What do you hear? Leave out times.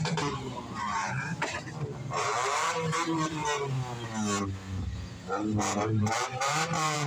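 Modified cars' engines revving as they drive slowly past, in about five loud surges whose pitch rises and falls, with crowd voices shouting.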